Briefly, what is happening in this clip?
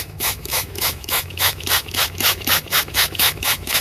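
Trigger spray bottle squirting water onto cornstarch-and-sand mix in a plastic bucket.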